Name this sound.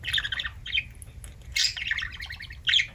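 budgie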